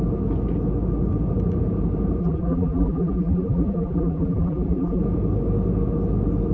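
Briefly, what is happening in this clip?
Steady cabin noise inside an Airbus A321: a low rumble with a constant whine on top, growing slightly louder.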